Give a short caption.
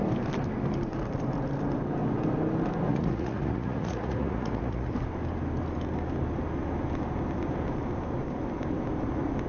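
Volvo 850 R's turbocharged 2.3-litre five-cylinder engine running while the car drives, heard from inside the cabin.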